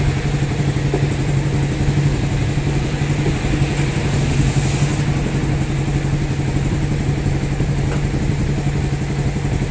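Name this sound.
motorcycle engine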